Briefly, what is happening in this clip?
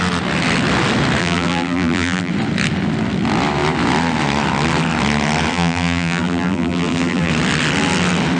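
Several racing ATV (quad) engines revving hard at once, their pitch rising and falling as riders accelerate, shift and let off through the corners and jumps.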